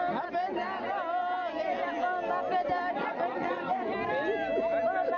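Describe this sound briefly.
A group of women singing and calling out together, many voices overlapping, with long held notes and wavering pitches.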